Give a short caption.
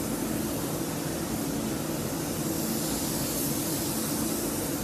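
Gravity-feed spray gun hissing steadily as it lays a first coat of red paint on an MGB body.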